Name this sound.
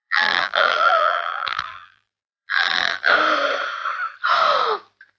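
breathing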